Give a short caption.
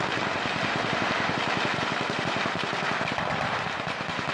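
Dense gunfire: many overlapping shots crackling without a pause, too many to tell apart.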